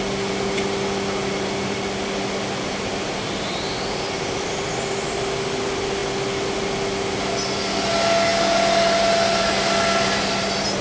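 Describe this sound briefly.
Freedom Machine Tool Patriot CNC router running with its spindle and dust collection.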